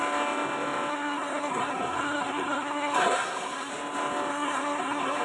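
Small forage (grass) chopper driven by a half-horsepower electric motor, running with a steady whine. About three seconds in, a handful of grass stalks is fed in and chopped with a brief burst of noise.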